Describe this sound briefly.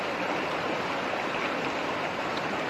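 A shallow, rocky stream rushing over stones, a steady, unbroken flow of water.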